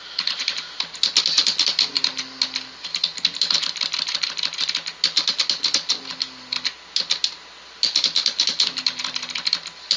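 Computer keyboard typing in quick runs of keystrokes, with a pause of about a second near the end.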